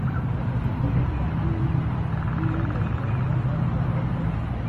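Outdoor ambience: a steady low hum, with faint bird chirps and far-off voices now and then.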